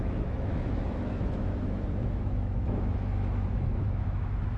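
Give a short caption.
Ferrari California's 4.3-litre V8 engine running steadily at town-driving speed, with tyre and road noise.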